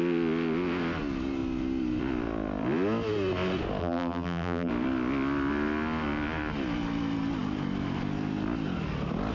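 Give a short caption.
Motocross bike engine at race pace, revving up and dropping back again and again.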